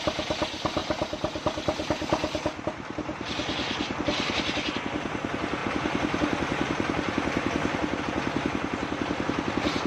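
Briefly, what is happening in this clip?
Engine-driven circular sawmill running steadily, its blade cutting lengthwise through a mahogany log with a continuous hiss over the engine's rapid chugging.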